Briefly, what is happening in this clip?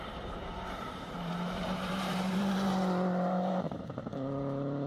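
Rally car at racing speed on a gravel stage, its engine held at high revs as it approaches.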